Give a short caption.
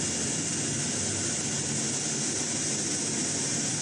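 Toilet paper and kitchen towel making machine (CIL-SP-C) running with a steady mechanical hum.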